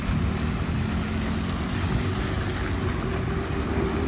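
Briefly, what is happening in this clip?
Fountain jets splashing into a shallow stone pool, a steady hiss of falling water, with city traffic running underneath and vehicle engines rising and falling in pitch as they pass.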